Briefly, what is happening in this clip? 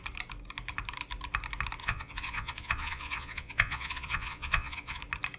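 Steady fast typing on a KBD8X MKII polycarbonate mechanical keyboard with lubed, filmed C3 Tangerine linear switches under MT3 Serika keycaps, on a POM plate.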